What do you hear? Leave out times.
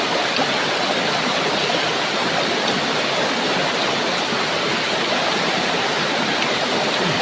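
Shallow river rushing over rocks: a steady, even rush of flowing water.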